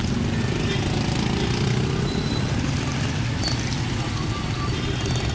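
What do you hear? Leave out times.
Busy road traffic: vehicle engines running and passing in a steady rumble.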